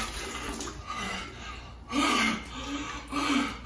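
Water from a bottle splashing over a man's face into a plastic bucket, then loud pained gasps and groans about two seconds in and again a second later, from a mouth burning on extremely hot jerky.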